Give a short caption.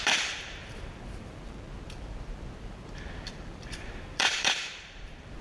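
Pistol shots fired in a defensive-pistol match stage, about fifteen sharp reports, mostly in quick pairs (double taps), each ringing out briefly.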